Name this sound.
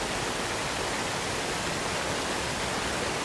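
waterfall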